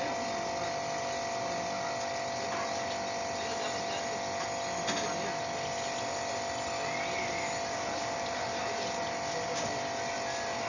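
Steady mechanical hum with a few constant tones held over an even noise, like a motor or pump running.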